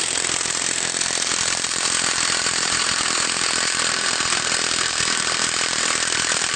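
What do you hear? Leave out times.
Room tone.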